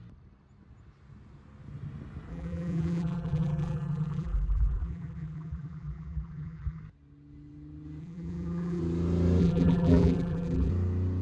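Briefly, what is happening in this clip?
Chevrolet Beretta's 60-degree V6 through a custom 2.5-inch exhaust, a valved chambered muffler feeding a fiberglass-packed muffler, heard in several drive-bys. Each time the car accelerates past, the exhaust note rises in pitch, swells loud and fades away.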